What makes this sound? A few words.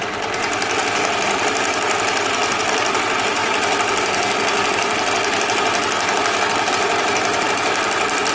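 sewing machine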